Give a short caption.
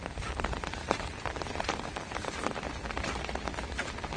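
Rain falling steadily, with many separate drops tapping close by, over a low rumble.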